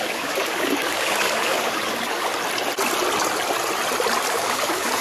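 River water running steadily, an even, unbroken rush.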